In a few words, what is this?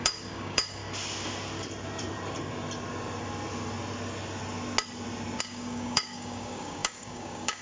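hammer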